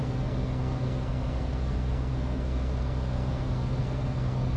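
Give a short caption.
Piper Warrior cabin noise in flight: the four-cylinder Lycoming engine and propeller running with a steady low drone over a constant rush of noise, heard from inside the cockpit.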